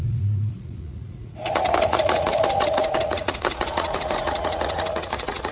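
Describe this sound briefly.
Battery-powered toy transport truck running.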